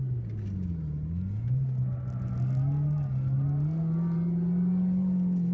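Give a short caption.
Renault Clio 2 RS 172's 2.0-litre four-cylinder engine at full throttle on track, heard from inside the cabin: revs climb and drop back at each upshift.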